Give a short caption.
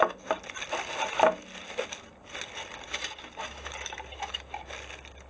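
A clear plastic bag crinkling and rustling as the bagged plastic sprues of a model kit are handled, with irregular sharper clicks and rattles of the plastic parts.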